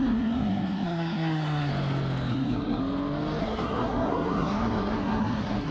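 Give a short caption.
Track-day motorcycle engine at speed over a steady rush of noise.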